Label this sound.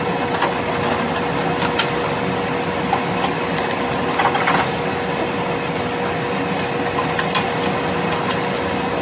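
microwave oven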